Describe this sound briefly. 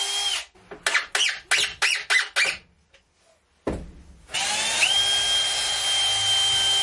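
Cordless drill driving screws into a wooden roost frame. Two short runs spin up to a steady whine.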